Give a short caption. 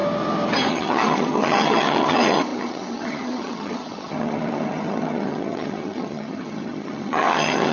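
Truck-mounted borewell drilling rig's engine running steadily, with metal clinks and clanks as steel drill rods are handled.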